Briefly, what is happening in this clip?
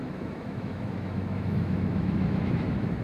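Car ferry passing close under way.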